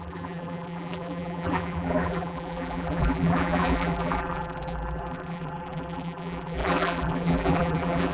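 Hitachi excavator's diesel engine running steadily, with intermittent clanks and knocks, the loudest near the end.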